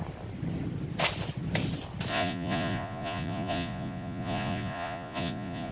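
Aerosol can of weld-through primer spraying onto a steel patch panel in about eight short hissing bursts. Near the end, a sharp knock as the can is set down on the wooden bench.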